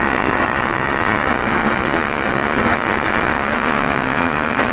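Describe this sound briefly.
Radio-controlled PT-19 model plane's engine running hard, heard from a camera mounted on the plane, under loud wind and propeller rush over the microphone.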